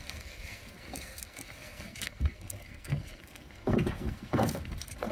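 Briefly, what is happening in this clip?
A hooked peacock bass splashing and thrashing at the water surface as it is reeled up to the boat.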